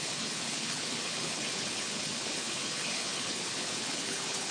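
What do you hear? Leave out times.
Steady hiss of water drops falling from an overhead artificial-rain fountain onto wet paving.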